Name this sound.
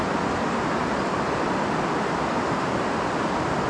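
weir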